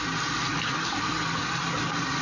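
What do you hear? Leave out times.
Bathroom sink tap running steadily while a face mask is rinsed off by hand.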